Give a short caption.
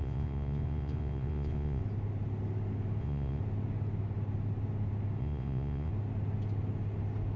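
Case IH 8230 combine running steadily while harvesting soybeans: an even diesel-and-machinery drone with a deep hum, heard inside the cab.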